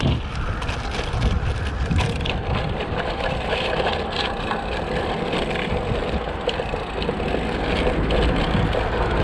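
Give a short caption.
Road bicycle ridden over rough, patched asphalt, heard from a camera on the rider: wind on the microphone and tyre rumble, with frequent knocks as the bike hits bumps.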